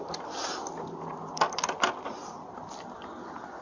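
Car keys clinking as they are set down on a van's hood: a cluster of sharp clicks about halfway through, over a steady hiss.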